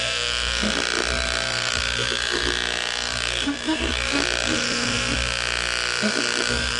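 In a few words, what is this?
hair clipper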